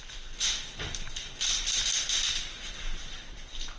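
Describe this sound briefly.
Airsoft guns firing in a small indoor space.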